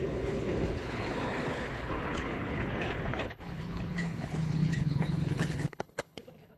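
Truck workshop noise over several quickly cut shots. A steady mechanical rumble gives way to a low steady hum partway through. A few sharp knocks come about five and a half seconds in, and then the sound fades out.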